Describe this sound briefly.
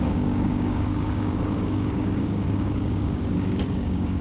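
Racing kart engine running hard at high revs, heard from on board.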